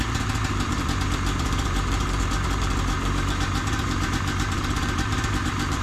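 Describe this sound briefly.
Ski-Doo snowmobile's Rotax 500 two-stroke twin running steadily, warming up to operating temperature so the thermostat opens and air bleeds out of its freshly filled cooling system.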